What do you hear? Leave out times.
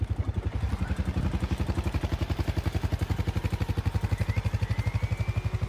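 Honda Rubicon ATV's single-cylinder engine idling with a steady, rapid, even putter.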